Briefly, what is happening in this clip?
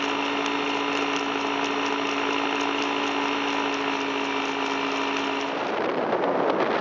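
Tandem paramotor's engine and propeller running steadily in flight, a drone that wavers slightly in pitch.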